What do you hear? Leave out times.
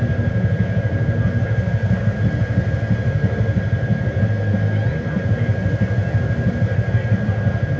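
A loud, steady low mechanical rumble with a rapid flutter, over a constant thin high-pitched tone.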